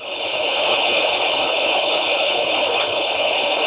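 A steady hiss that starts suddenly just after the beginning and holds even throughout.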